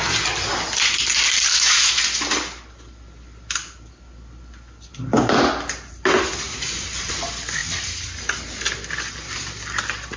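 Paper and plastic packaging rustling and crinkling as the contents of a laptop box are unwrapped and handled, then a quieter pause and two sharp knocks a little past the middle, the first the loudest.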